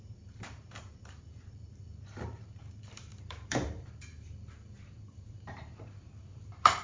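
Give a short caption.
Wooden crate being pried apart with a hammer and a metal pry bar.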